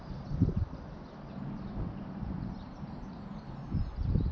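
Wind buffeting the camera microphone, a low rumble that swells in gusts just over half a second in and again near the end, with faint bird chirps above it.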